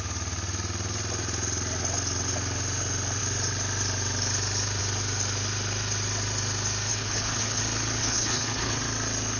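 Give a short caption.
Engine of a small farm vehicle running steadily at an even speed, with a constant low hum throughout.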